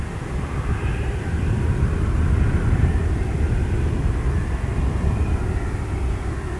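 Airliner jet engines running at low power in the distance: a steady low rumble with a faint whine that drifts up and down in pitch.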